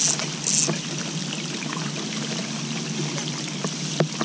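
Steady rain falling on the water around a kayak, an even hiss, with two brief higher hisses about half a second apart near the start and a sharp click near the end.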